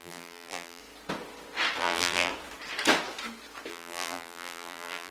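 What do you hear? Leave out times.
Several short scrapes and knocks of household objects being lifted, set down and slid across a floor.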